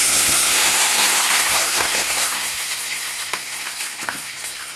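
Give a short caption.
Wet sliced eggplant going into hot oil in a steel kadai for deep frying.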